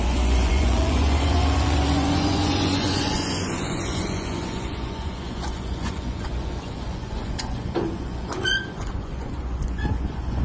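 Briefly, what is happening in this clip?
Tata Prima heavy truck's diesel engine running with a low rumble, revving up and falling back several times.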